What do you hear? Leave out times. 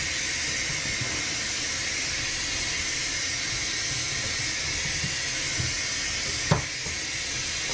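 Steady hiss of food cooking on the stove.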